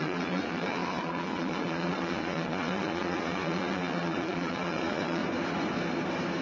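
A metal band playing live with guitars and drums, heard through a heavily overloaded recording as a dense, steady wall of noise with no clear notes.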